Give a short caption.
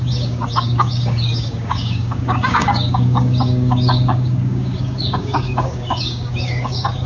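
Backyard chickens clucking, over many short, high bird chirps throughout.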